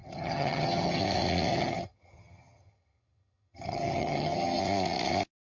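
A man snoring loudly: two long snores of about two seconds each, with a shorter, quieter breath between them.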